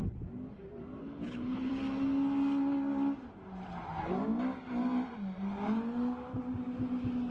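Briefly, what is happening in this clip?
Van engine held at high revs while drifting, with tyres squealing as they spin and smoke.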